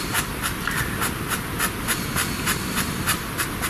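Faber-Castell Pitt pastel pencil scratching on pastel paper in quick, short, light strokes, about four or five a second.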